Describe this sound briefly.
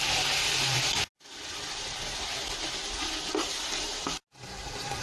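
Chicken frying in oil in a pan, a steady sizzle with a few sharp clicks of a spatula against the pan. The sizzle drops out briefly several times and comes back.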